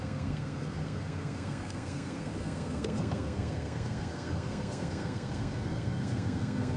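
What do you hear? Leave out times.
Car cabin noise while driving: a steady low rumble of engine and tyres on the road.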